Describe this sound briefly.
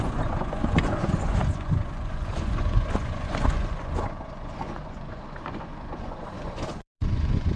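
Force Gurkha's diesel engine running at low speed as the 4x4 crawls over loose rocks, with stones crunching, clicking and knocking under the tyres.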